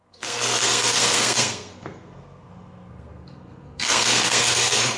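Electric arc welding on a steel tube: two short bursts of arc crackle and hiss with a steady hum, the first starting about half a second in and the second near the end, as a ring for the bearing seat is tack-welded in place.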